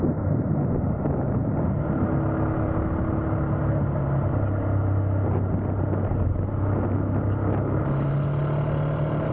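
KTM Duke motorcycle engine running at a steady cruise, with wind and road rush over the microphone.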